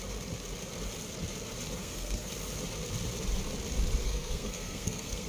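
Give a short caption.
Car driving through heavy rain, heard from inside the cabin: steady engine and road rumble with tyres on a wet, flooded road and rain on the car.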